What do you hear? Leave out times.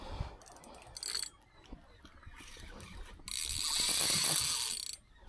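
Spinning reel cranked in quick spells with short pauses while jigging up from the bottom, giving a whirring, ratcheting gear sound.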